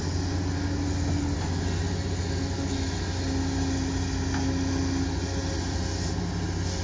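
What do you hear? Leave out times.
Diesel engines of Kobelco hydraulic excavators running steadily under digging load, a low even drone with a faint wavering whine above it.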